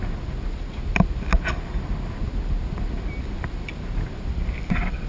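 Two sharp knocks on the skiff, about a third of a second apart, then a few faint clicks near the end, over a low steady rumble.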